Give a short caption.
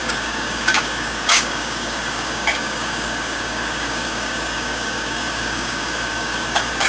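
Steady room noise, a hiss and low hum with a faint constant high tone, like a fan or air conditioner running. A few short clicks and taps are scattered through it.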